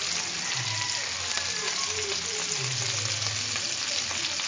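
Small whole fish frying in hot oil in a pan, a steady sizzle.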